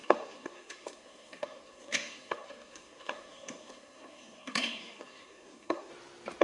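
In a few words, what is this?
screw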